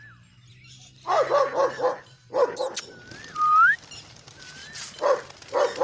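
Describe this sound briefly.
Dog barking in clusters.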